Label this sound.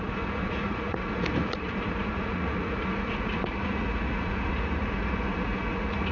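computer mouse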